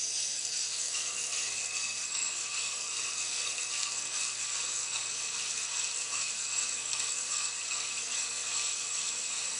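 Ammco brake lathe turning a hubless brake rotor while its cutting bits shave the rotor face: a steady scraping hiss with a thin high whine. There is no squeal or growling, the sign of a smooth, chatter-free cut.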